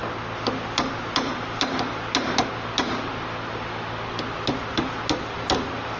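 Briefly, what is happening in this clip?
Hammer tapping a small pin punch to drive out the retaining pin of a planet gear axle in an MG overdrive's planet carrier.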